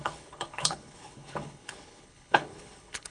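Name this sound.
action figures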